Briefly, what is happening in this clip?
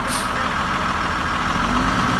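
A Gradall G3WD wheeled excavator's diesel engine starts and settles into a steady run.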